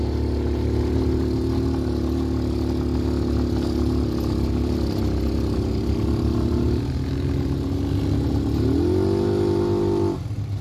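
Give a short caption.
Quad bike engine running under way.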